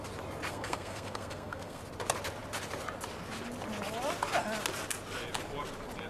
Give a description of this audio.
Sounds of the Bernardinai garden tennis court during busy hours. Recorded with ZOOM H5.